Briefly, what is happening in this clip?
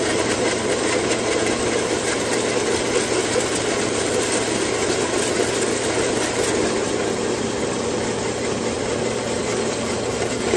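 Horizontal metal-cutting band saw running steadily, its blade cutting through a thin steel plate clamped in its vise.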